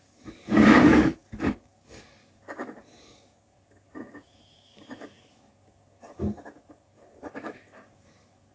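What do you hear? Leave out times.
Sharpie marker writing on a plastic helmet shell in short, scratchy strokes as numbers and arrows are drawn.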